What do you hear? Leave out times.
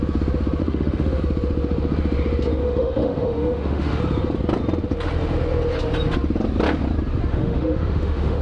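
Honda XRE 300's single-cylinder engine running at low revs close to the microphone as the bike moves slowly through traffic, its pitch rising and falling with the throttle. A few sharp clicks are heard along the way.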